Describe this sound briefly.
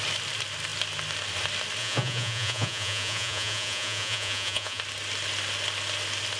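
Pre-cut stir-fry vegetables frying in olive oil in a saucepan: a steady sizzle with a few faint crackles, over a low steady hum.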